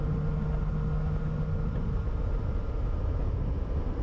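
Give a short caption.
A motor vehicle driving steadily: its engine hums with a note that drifts slowly up and down, over heavy road and wind noise.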